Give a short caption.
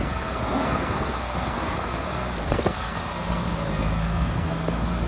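John Deere 4430 tractor's six-cylinder turbocharged diesel engine running as the tractor is driven around.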